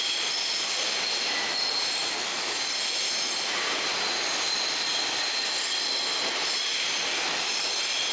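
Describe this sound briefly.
New York City Subway R42 train moving through an underground station.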